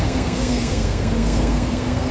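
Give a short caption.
A vehicle engine running steadily.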